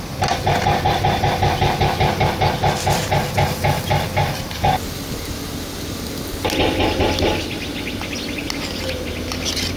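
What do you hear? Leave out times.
A utensil beating a mixture in a metal dish.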